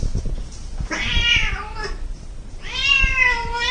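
Bengal cat meowing twice: a short call about a second in, then a longer, wavering call about three seconds in.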